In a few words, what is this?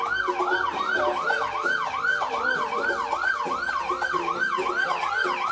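siren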